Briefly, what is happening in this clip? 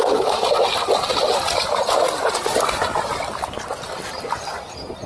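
A hooked fish thrashing and splashing at the water's surface as it is pulled in on a fishing pole.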